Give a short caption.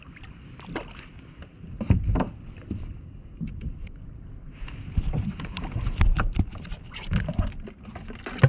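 Irregular clicks, rattles and knocks of fishing gear being handled on a kayak, with low thumps against the hull.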